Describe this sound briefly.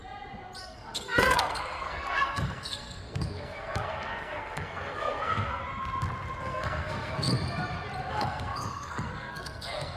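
Live basketball court sound in a large echoing hall: a ball bouncing on the hardwood floor, players and benches calling out unintelligibly, and a few brief high squeaks from the play on the court.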